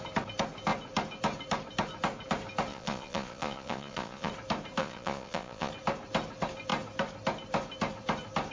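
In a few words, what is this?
power hammer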